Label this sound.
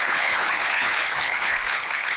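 applause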